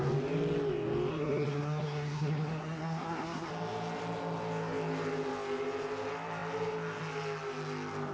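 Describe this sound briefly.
Jet sprint boat engine running hard at high revs through the course: a loud, sustained engine note that wavers a little in pitch.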